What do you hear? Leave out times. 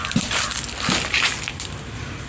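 Footsteps crunching on gravel and dry leaves, with a few short harsh bird calls.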